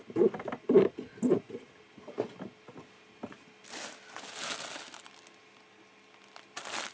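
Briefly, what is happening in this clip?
Wooden planks knocking and scraping against a wooden box as they are fitted and clamped together, with irregular clicks and knocks.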